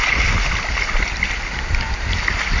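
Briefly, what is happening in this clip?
Ocean surf sloshing and lapping right at the camera's microphone.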